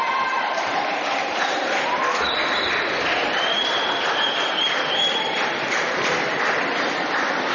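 Audience applauding: many hands clapping steadily, with a few voices heard over it.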